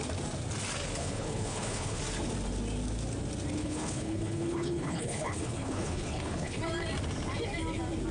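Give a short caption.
Nissan Diesel FE6E 6.9-litre diesel engine of a KC-RM bus running in city traffic, heard inside the cabin.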